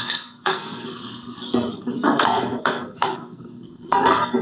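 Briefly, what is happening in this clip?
A metal spoon scraping and knocking against a small bowl and a metal pan as cream is scraped out and stirred into the chicken stroganoff.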